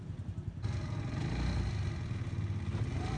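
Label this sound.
motorcycle rickshaw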